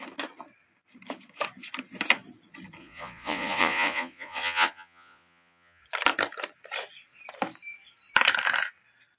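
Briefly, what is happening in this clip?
Hard plastic housing of an electric kettle base being pulled apart and handled.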